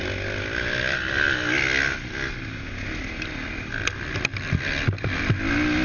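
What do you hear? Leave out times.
Honda CRF450 single-cylinder four-stroke motocross bike ridden hard on a dirt track, its engine revving up and down with the throttle and gear changes.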